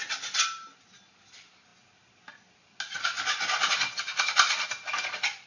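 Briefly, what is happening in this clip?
Hand file rasping across the hacksawn edges of a steel trunking lid to dress the cuts.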